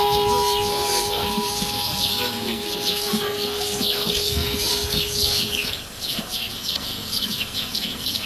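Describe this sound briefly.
Many small birds chirping busily in quick, high, repeated notes.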